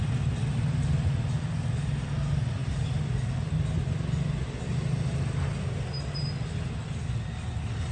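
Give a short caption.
Outdoor ambience: a steady low rumble throughout.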